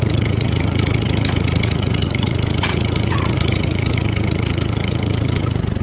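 Engine idling steadily with a fast, even chugging, tailing off near the end.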